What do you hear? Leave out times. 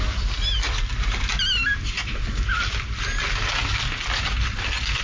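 Newborn kittens mewing: several short, high, thin, wavering cries.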